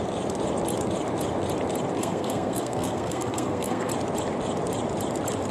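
Small Fugu Eiji 1000 spinning reel being cranked on a lure retrieve, ticking evenly about three to four times a second, over a steady wash of wind and lapping shallow sea.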